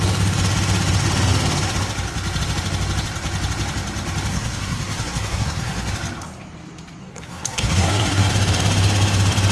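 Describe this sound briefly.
Honda Vario 125's single-cylinder, liquid-cooled, fuel-injected engine running just after a start-up, with the CVT drive not fitted.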